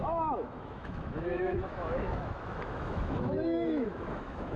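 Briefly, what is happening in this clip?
Water rushing under a raft sliding down a water slide, with wind on the action camera's microphone, while the riders yell and whoop several times with rising and falling pitch.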